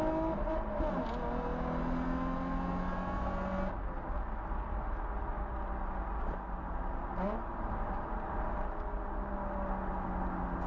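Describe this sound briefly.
Nissan 350Z's 3.5-litre V6 heard through a Scorpion un-resonated cat-back exhaust with Y-pipe and high-flow sports cats. It pulls away and accelerates up through the gears, the pitch rising and dropping back at each shift.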